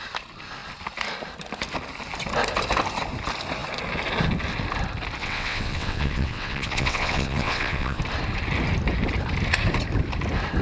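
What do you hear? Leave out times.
Downhill mountain bike ridden fast on a dirt forest trail, heard through a GoPro Hero 7: wind buffeting the microphone, tyres rolling over dirt and roots, and frequent knocks and rattles of the bike over bumps.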